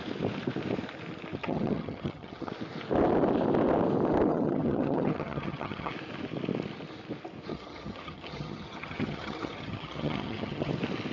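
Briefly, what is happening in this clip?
Wind buffeting the microphone of a camera carried by a cyclist riding along a gravel trail.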